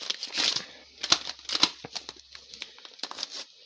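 A paper packet of dry onion soup mix being torn open and crinkled by hand: an irregular string of short crackles and rustles, in clusters with brief pauses.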